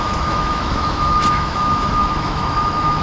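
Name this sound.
machine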